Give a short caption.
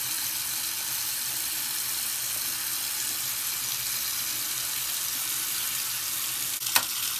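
Bathroom sink faucet being turned on: a few short knocks from the handle.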